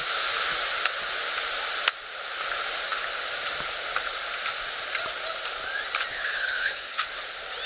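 Steady rushing of flowing river water, with a couple of sharp clicks in the first two seconds and a few faint chirping glides near the end.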